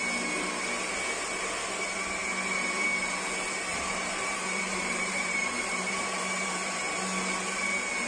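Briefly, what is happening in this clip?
Rotary car polisher running steadily with a buffing pad and polishing compound on a car's painted door.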